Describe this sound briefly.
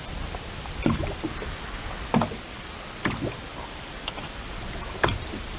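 Water lapping and slapping against the hull of a small drifting motorboat: a low, uneven sloshing with a few short splashes or knocks.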